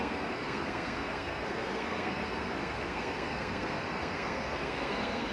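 Steady rushing rumble of a metro train approaching a station platform, with one short sharp knock about five seconds in.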